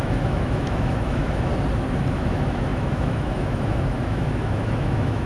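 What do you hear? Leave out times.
Steady low vehicle rumble.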